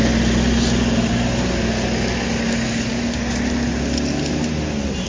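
Motor vehicle engine running steadily close by, a low hum that drops in pitch and fades about five seconds in.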